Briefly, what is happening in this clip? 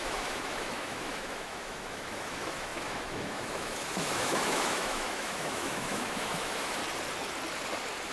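Rough sea surf breaking and surging against a concrete seawall.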